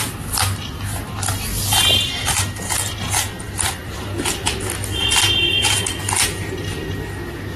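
Layers of a plastic stickerless 3x3 Rubik's cube being turned by hand, with sharp clicks and clacks coming in irregular quick runs, over a steady low hum.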